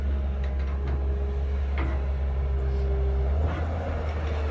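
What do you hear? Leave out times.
Heavy earthmoving machine's diesel engine running with a steady deep rumble.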